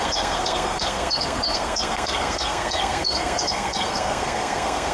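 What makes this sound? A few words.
songbird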